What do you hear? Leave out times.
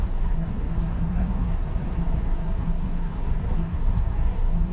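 Steady road and engine rumble of a moving ambulance van, heard from inside its rear patient compartment, with a hiss of noise above the low rumble.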